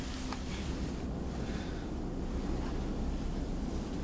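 Wind buffeting an outdoor microphone: a steady low rumble.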